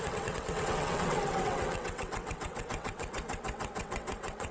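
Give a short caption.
Eicher 242 tractor's diesel engine working under load, hauling a loaded trailer through shallow water and mud.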